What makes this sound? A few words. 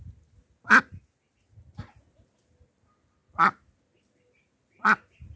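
duck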